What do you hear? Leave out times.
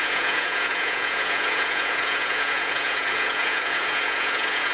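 Milling machine running with a Tapmatic 30X reversing tapping head, a steady mechanical whir with a gear whine, as a form tap threads into stainless steel and backs out.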